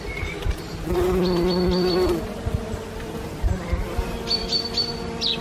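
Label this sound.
bumblebee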